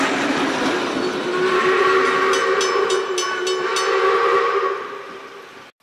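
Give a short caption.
Heritage train carriages rolling past on the rails.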